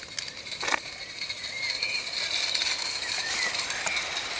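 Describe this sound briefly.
Gauge IIm live-steam garden railway locomotive running.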